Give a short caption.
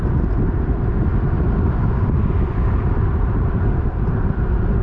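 Steady rush of wind buffeting the microphone of a moving bicycle's camera, with road noise, loudest in the low end and not letting up.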